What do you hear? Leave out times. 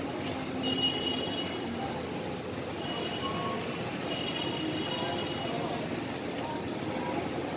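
Street traffic, mostly motorbikes, running steadily past with a murmur of voices from people nearby.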